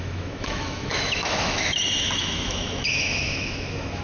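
Badminton play on an indoor court: sharp racket strikes and footfalls, with sneakers squeaking on the court floor. The loudest squeaks come about two seconds in and again near the three-second mark.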